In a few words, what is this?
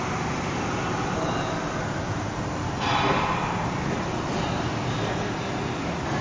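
machinery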